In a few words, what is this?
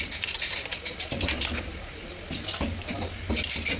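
spanner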